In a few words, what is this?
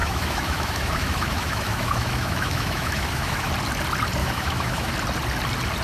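river water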